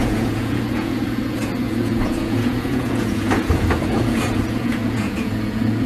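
Caterpillar excavator's diesel engine running steadily as its demolition grapple tears at a masonry wall, with scattered sharp knocks and cracks of breaking and falling debris.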